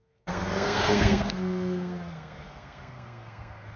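Cupra Ateca 2.0 TSI's turbocharged four-cylinder with an Akrapovič exhaust, heard from outside the car as it accelerates hard away, then lifts off. The engine note falls and fades as the car goes off on the overrun, the moment when the exhaust is meant to pop, though any pops are faint.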